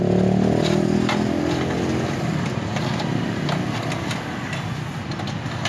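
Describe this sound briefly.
Motor vehicle engines running and passing.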